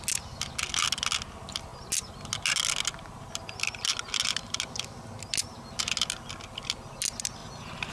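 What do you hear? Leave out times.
Fingers probing and squeezing the wet flesh of a large freshwater mussel: irregular short squelching, tearing bursts mixed with small sharp clicks.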